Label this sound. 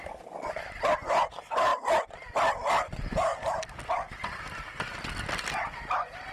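dog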